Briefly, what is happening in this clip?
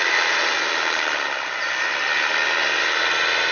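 Backpack paramotor's engine and propeller running steadily overhead in flight.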